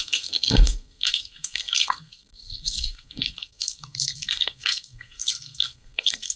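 Slime being squished and stretched: a run of small wet clicks and crackles several times a second, with one louder low thump about half a second in.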